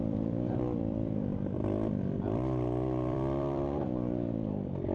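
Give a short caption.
Mini bike engine revving hard up and down over and over under racing throttle, its pitch rising and falling with each run.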